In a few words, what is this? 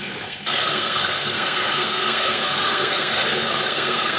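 potter's wheel clay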